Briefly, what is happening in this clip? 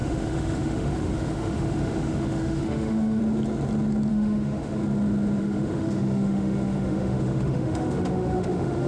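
Boeing 737-700's CFM56-7B engines heard from the passenger cabin as the jet rolls on the ground after landing: a steady, loud drone with low tones that slowly fall in pitch.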